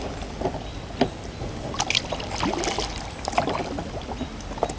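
Kayak paddle dipping in calm river water, with faint drips and trickles and a few small knocks scattered through.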